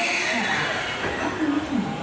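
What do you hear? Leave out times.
A two-car JR 313-series electric train pulling away from the platform.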